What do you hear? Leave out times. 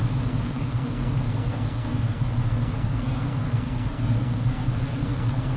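A steady low hum with a light hiss above it, unchanging throughout: room background noise with no speech.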